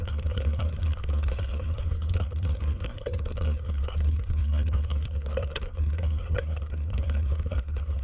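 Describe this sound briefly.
Mountain bike riding fast over a rough dirt forest track, heard through a camera mounted on the bike: a loud, steady low rumble of wind and ground noise on the microphone, with scattered rattles and knocks from the bike jolting over the surface.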